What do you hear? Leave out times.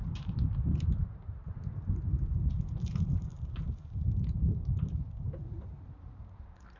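A few faint metallic clicks and clinks as steel crucible tongs handle a hot crucible during a molten-copper pour.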